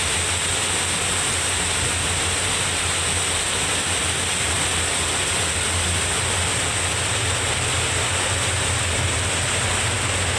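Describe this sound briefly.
Steady rush of river water pouring over a weir and churning out of the Archimedes screw turbines of a hydro-electric scheme, with a low rumble underneath.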